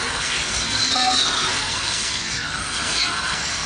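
Electric 1/10-scale RC touring car with a 4.5-turn modified brushless motor running laps on an asphalt track: a hissing whine of motor, drivetrain and tyres, loudest about a second in.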